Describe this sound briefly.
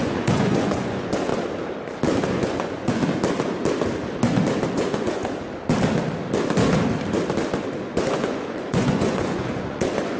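Festival firecrackers going off in a rapid, continuous string: a dense crackle of bangs.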